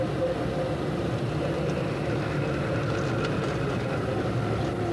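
Steady engine and road noise of a slowly moving vehicle, heard from inside its cabin.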